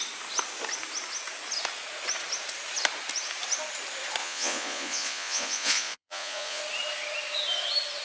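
Outdoor ambience with birds chirping in many short, high, falling calls, and scattered clicks through the first part. The sound cuts out briefly about two-thirds through; after that a faint steady hum and higher warbling calls come in.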